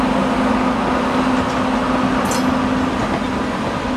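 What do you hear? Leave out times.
Indian Railways WAP-7 electric locomotive hauling passenger coaches, approaching and passing.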